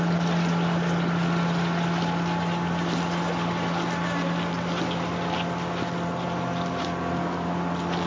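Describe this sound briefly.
A steady, low motor drone with a constant hum, unchanging throughout, with a few faint clicks over it.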